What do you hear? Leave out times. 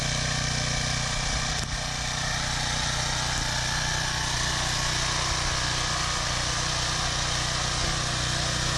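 Briggs & Stratton 190cc single-cylinder engine on a pressure washer running steadily at speed, its freshly cleaned carburetor keeping it going; the pump is turning with no water connected.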